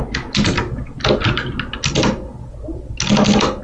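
Computer keyboard keys clicking in four short flurries of typing, faint.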